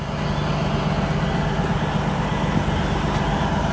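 Steady drone of a motor vehicle's engine running, with a constant low hum, at an even level.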